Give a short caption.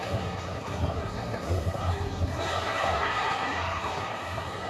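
Basketball game in a large, echoing gym: a basketball bouncing on the court with repeated low thuds, under players' and spectators' voices.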